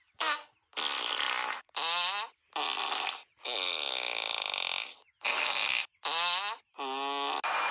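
A string of about nine loud fart noises, one after another. Some are short and some are drawn out for a second or more, with a wobbling, bending pitch.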